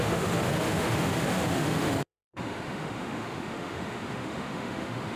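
Rushing water of a waterfall and mountain stream, a steady even hiss. About two seconds in it cuts out abruptly for a moment, then carries on a little quieter.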